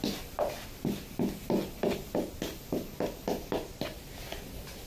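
A run of light, quick taps, about three a second, as sweet tapioca starch is knocked out of a container into a mixing bowl of beaten eggs and sugar; the tapping stops about four seconds in.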